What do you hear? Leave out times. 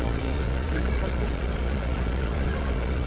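Toyota Land Cruiser Prado engine idling steadily, with a constant low rumble.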